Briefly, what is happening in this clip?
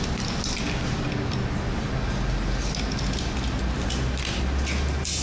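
Hand-held trigger spray bottle giving several short hissing squirts of tinting solution, over a steady low hum.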